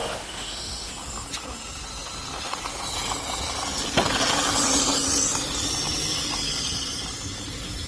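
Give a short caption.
Small electric RC monster truck driving through shallow puddles on wet concrete, with water splashing over a steady outdoor background noise.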